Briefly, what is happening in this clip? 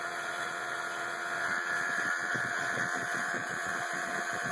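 Robin Air 5 CFM two-stage vacuum pump running steadily with a constant hum and a thin steady whine. It is evacuating an air-conditioning system after a nitrogen sweep, pulling moisture out through the pump.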